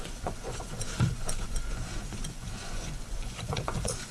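Irregular clicks and clinks of chrome steel wrenches knocking together and against their plastic holder rack as one is worked out of it, with a sharper clink about a second in and another near the end.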